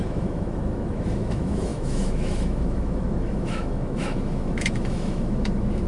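A phone being wiped clean by hand: several short rubbing strokes, one after another, over a steady low rumble.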